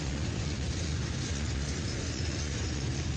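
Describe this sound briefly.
ET22 electric locomotive hauling a train of open freight wagons past on the rails.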